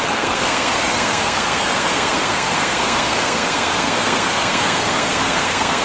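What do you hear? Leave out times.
Steady rushing of flowing water, an even hiss with no distinct splashes.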